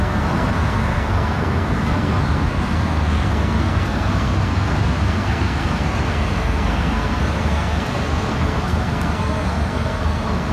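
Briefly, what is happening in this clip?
Steady road traffic noise: a continuous rumble and hiss of cars passing on the surrounding roads.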